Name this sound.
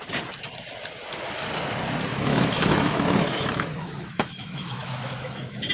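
vehicle engine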